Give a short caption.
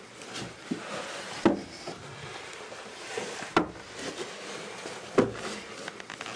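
Sharp knocks over a steady hiss.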